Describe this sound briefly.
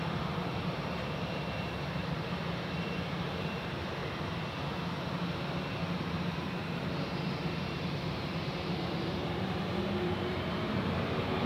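Rolls-Royce Trent 1000 turbofans of an ANA Boeing 787-8 throttling up for takeoff.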